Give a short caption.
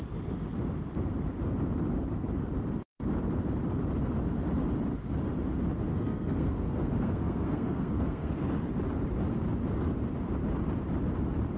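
Car driving on city roads.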